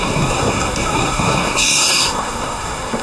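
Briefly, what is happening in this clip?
Scuba breathing heard underwater.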